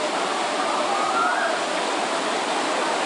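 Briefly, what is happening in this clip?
Cascading waterfall rushing steadily as water pours over stepped rock shelves, with faint voices carried over it.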